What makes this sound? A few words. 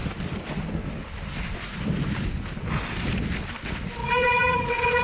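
bike brakes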